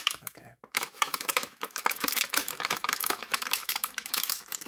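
Clear plastic blister packaging crinkling and crackling as it is flexed and handled, a rapid, irregular run of sharp clicks.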